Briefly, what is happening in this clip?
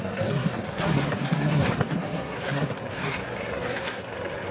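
John Deere 2038R compact tractor's diesel engine running steadily while its loader bucket scrapes and pushes through packed dirt and gravel, with scattered clicks and crunches of stones.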